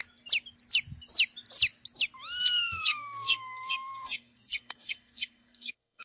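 Young chick peeping: a steady run of short, high peeps, each sliding downward, about three a second, stopping about six seconds in. In the middle a longer, lower, drawn-out call runs under the peeps for about two seconds.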